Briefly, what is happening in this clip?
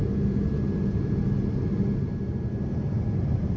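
Steady roar of a jet airliner in cruise heard inside the passenger cabin: engine and airflow noise, deep and unchanging, with a faint steady whine above it.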